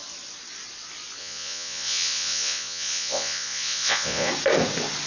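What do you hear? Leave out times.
Wooden spatula stirring grated cabbage into sautéing vegetables in a non-stick frying pan.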